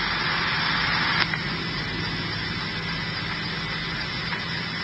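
Hiss of radio static from a streamed police scanner feed playing through a phone's speaker between transmissions. It drops a little with a faint click about one and a half seconds in.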